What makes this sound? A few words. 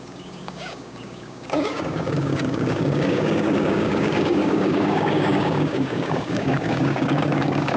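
boat motor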